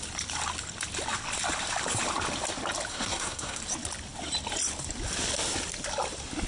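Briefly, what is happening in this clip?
Two dogs, a border collie mix and an Australian cattle dog, wading and splashing through shallow floodwater. The water sloshes and splashes in irregular bouts, with a few sharper splashes.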